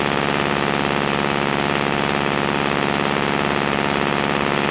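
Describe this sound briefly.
A Stearman biplane's radial engine and propeller drone steadily at a constant pitch in level flight, with the rush of wind over the wing-mounted camera.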